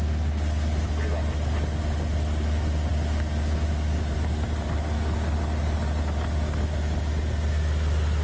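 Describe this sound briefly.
Cessna 172's piston engine and propeller running steadily in flight, heard loud from inside the cockpit as a constant low hum.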